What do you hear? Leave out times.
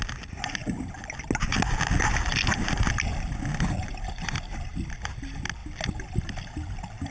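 Muffled underwater sound picked up through a waterproof camera housing: a low rush of moving water and bubbles.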